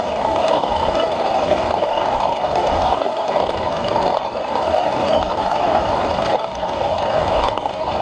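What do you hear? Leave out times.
Ridable live-steam Pacific locomotive running with its passenger cars, making a steady running noise of wheels on rails.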